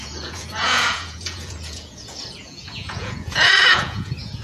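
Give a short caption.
Blue-and-gold macaw squawking: four short harsh calls.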